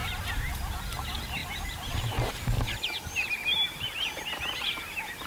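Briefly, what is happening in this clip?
A chorus of birds calling in the bush: many short, high, repeated chirps and whistles throughout.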